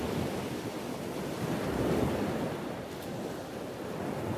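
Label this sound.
sea waves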